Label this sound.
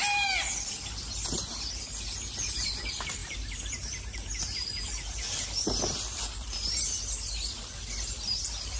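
rooster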